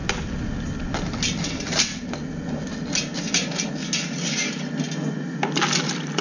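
Metal cookware clattering and clinking as a batch of freshly boiled crabs is handled between a crab cooker and a tub of icy water: a loud knock at the start, then scattered clinks and rattles, with a steady low rumble underneath that fades about halfway through.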